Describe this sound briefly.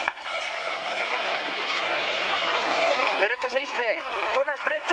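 Rally car engine heard from inside the cabin, working hard under load.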